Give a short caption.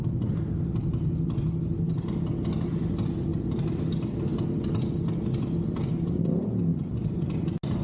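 Motorcycle engine idling.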